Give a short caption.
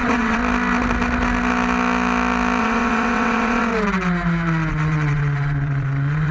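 A 50cc two-stroke racing scooter engine at full throttle.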